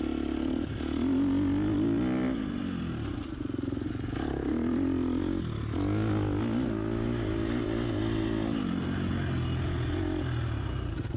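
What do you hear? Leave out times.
Dirt bike engine running hard and revving up and down over and over as it is ridden along a trail, heard close from the bike itself.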